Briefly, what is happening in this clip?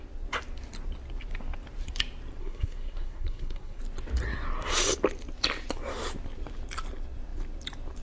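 Spicy crab being eaten: biting, chewing and crunching, with many irregular sharp clicks throughout.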